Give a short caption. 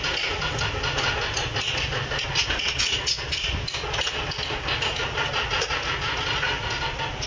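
Small wooden blocks clacking and knocking against one another as they are handled and stacked, with many short irregular clicks over a steady machine hum.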